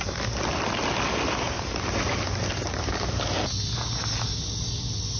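Fritos corn chips burning with a dense crackle as the fire starter catches, cutting off sharply about three and a half seconds in.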